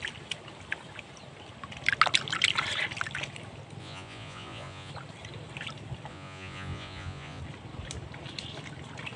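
Small irregular splashes and trickles of shallow muddy water as hands work through mud and puddle, with a louder burst of splashing about one and a half seconds in.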